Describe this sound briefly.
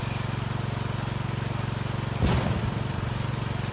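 MTD Yard-Man lawn tractor's 15.5 hp Briggs & Stratton engine running steadily while the tractor is driven.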